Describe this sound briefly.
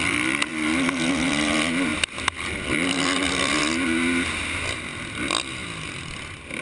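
Motocross bike engine at racing speed, revving hard and backing off over and over, its pitch climbing and falling as the rider works the throttle and gears, with a few sharp knocks along the way.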